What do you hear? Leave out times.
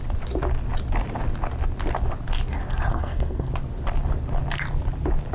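Close-miked chewing, biting and lip-smacking as two people eat chicken and curry-soaked rice by hand, with frequent sharp mouth clicks and wet sounds of fingers mixing rice and curry.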